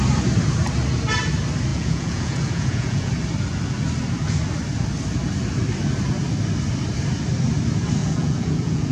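Steady low rumble of an engine running, with a short high-pitched call about one and a half seconds in.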